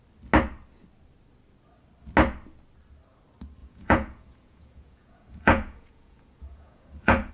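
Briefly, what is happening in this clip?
Serrated kitchen knife slicing through a peeled banana and knocking on a wooden cutting board.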